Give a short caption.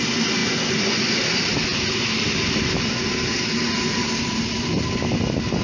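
Two coupled Koleje Mazowieckie EN57-type electric multiple units passing close by, a loud steady rumble of wheels on rail with a faint steady whine.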